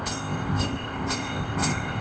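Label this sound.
light rail train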